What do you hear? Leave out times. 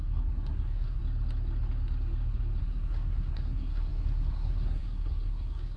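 Steady low rumble of a vehicle driving along a gravel road, tyre and road noise included.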